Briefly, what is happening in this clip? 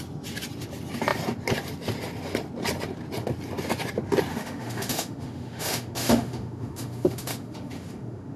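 A small cardboard box and its paper leaflet being handled on a desk and set aside: irregular light knocks, taps and rustles.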